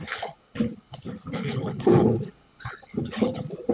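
Indistinct, broken voices in a room with scattered clicks and knocks, and one louder thump about two seconds in.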